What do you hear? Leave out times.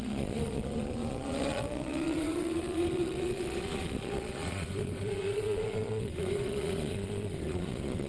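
Racing sport bike engine at full load, with wind rush over the fairing.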